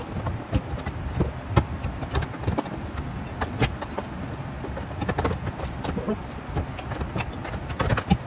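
Scattered light clicks and knocks of hands fitting and handling parts in a car's engine bay, a few sharper clacks standing out over a low steady background hum.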